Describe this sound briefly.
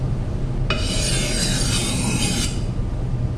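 A T10 steel wakizashi blade being pushed along a wet, high-grit whetstone to sharpen the edge, making a gritty rasping hiss. The hiss comes in three long strokes with short pauses between them.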